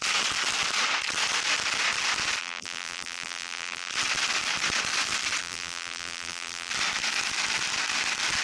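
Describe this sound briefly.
A long string of firecrackers going off: a rapid, unbroken crackle of small bangs.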